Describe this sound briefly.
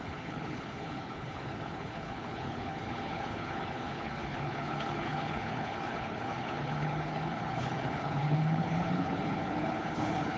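Fire engine's motor running and building up as it pulls out.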